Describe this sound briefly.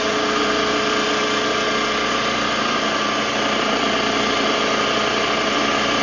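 Multi-wheel lapidary grinding machine running steadily with water spraying its wheels, as a turquoise nugget is ground on a spinning wheel to open a face.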